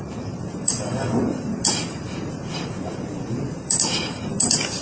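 Sharp clicks of a computer mouse and keyboard over a faint room hush: single clicks about one and two seconds in, then two quick double clicks near the end.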